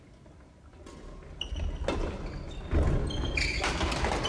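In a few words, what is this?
badminton racket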